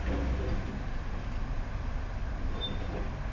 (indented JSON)
{
  "title": "Querceta LU, Italy - Building of the new bicycle lane",
  "date": "2017-03-30 09:43:00",
  "description": "Crossroad sounds and the building of the new bicycle lane connecting Querceta to Forte dei Marmi, right under my windows.\nRecorded with a Tascam DR-05",
  "latitude": "43.97",
  "longitude": "10.19",
  "altitude": "6",
  "timezone": "Europe/Rome"
}